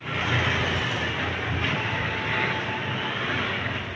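A sharp click, then a steady background noise with no clear tones.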